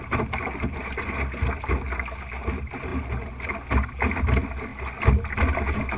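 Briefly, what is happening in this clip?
Water slapping and splashing against the hull of an Optimist sailing dinghy under way, with frequent irregular knocks and a low wind rumble on the microphone.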